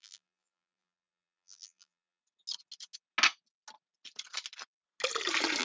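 Short clinks and knocks of ice cubes and bottles against a glass, then, for about the last second, cola pouring over the ice and fizzing.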